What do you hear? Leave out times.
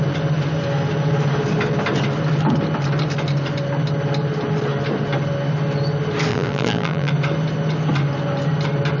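A steady, low mechanical drone with many irregular clicks and rattles over it, like a machine or engine running.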